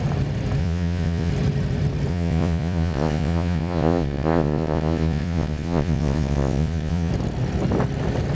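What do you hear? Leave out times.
Steady rumbling vehicle and wind noise.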